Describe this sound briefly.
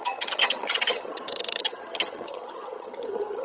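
Scattered metallic clicks and clinks of parts and tools being handled.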